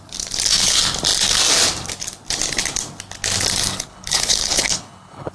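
Foil trading card pack being torn open and its wrapper crinkled, in four or five short rustling bursts that stop about five seconds in.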